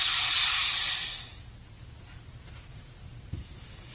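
Pressurised gas hissing out of an oxy-acetylene torch tip as a torch valve is opened to bleed the regulators and hoses after the tank valves are shut. The hiss fades as the trapped pressure runs down and dies out about one and a half seconds in, leaving near silence.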